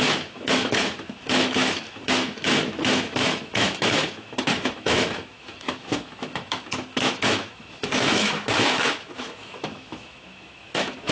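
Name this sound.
hammer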